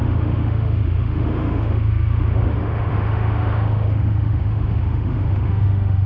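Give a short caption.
Royal Enfield Himalayan's single-cylinder engine running steadily under way, with rushes of wind and tyre noise from riding over the wet gravel road.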